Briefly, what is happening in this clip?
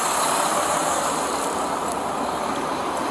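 Steady, even rushing noise of highway vehicles and engines running at the roadside, with no distinct impacts.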